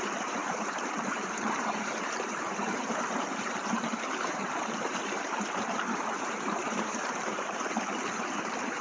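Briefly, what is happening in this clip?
Small forest stream running steadily, its water trickling with an even, unbroken rush.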